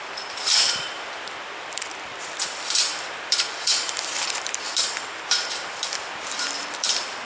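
Welded steel wire of a cattle panel clinking and knocking against metal T-stakes as it is pushed and shifted into place: an irregular string of sharp metallic knocks, the loudest about half a second in.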